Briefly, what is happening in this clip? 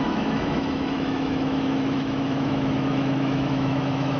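Large truck's diesel engine idling steadily, a constant low hum with an even rumble.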